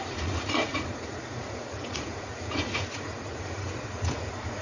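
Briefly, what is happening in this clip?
Fish pieces being added to a kadhai of boiling fish curry: about ten scattered sharp clinks and knocks of a utensil against the metal pan over a low steady hiss.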